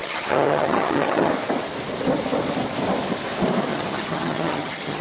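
Heavy rain pouring down in a steady downpour, splashing on a waterlogged yard and driveway.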